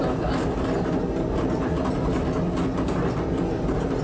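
Monorail train running along its track, heard from on board: a steady, loud drone with a low hum and a few held tones.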